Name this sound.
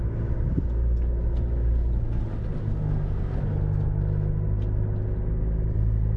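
car engine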